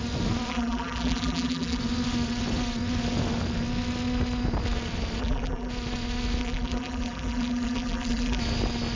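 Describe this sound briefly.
3DR Iris+ quadcopter's electric motors and propellers humming steadily, with low wind rumble on the microphone.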